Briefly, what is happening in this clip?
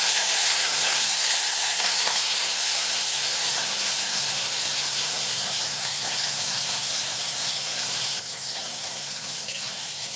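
Whole pomfret frying in hot oil in an aluminium kadai, sizzling loudly the moment it goes in.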